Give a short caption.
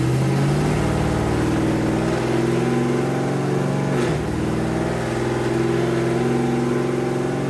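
Race car engine running on a chassis dyno.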